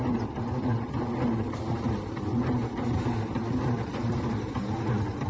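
Wooden rice thresher running steadily, its spinning drum clattering as bundles of cut rice stalks are threshed against it.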